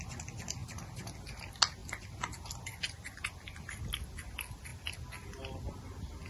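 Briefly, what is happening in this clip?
A cat eating wet food chunks from a bowl: a quiet, irregular run of small wet chewing clicks and smacks.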